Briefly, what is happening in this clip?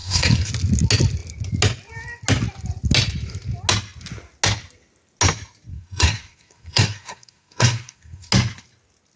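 Firewood being chopped by hand.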